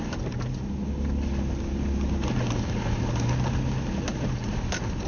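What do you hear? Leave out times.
Car driving, heard from inside the cabin: a steady low engine hum and road noise.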